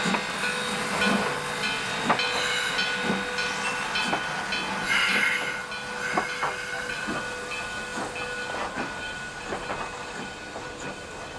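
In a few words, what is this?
steam locomotive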